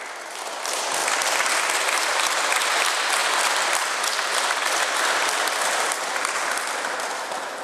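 Audience clapping, the applause swelling about half a second in, holding steady, then dying down near the end.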